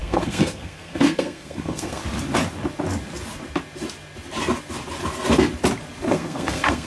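Scattered knocks and clicks of things being handled and set down, with a sharp knock about a second in and another about five and a half seconds in.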